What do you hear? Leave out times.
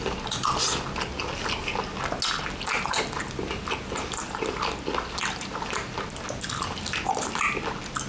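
A person chewing mouthfuls of tender stir-fried baby squid in spicy chili sauce close to the microphone: a dense, irregular string of short clicks and smacks.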